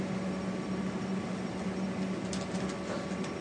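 Steady low machine hum of room equipment, with a few light clicks in the second half.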